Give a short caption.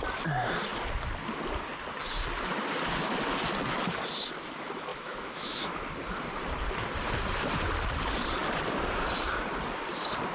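Small waves lapping and splashing around the wading angler.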